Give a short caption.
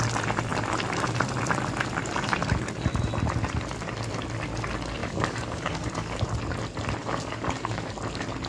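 Pot of carp in spiced arsik broth simmering: continuous bubbling and popping of the broth.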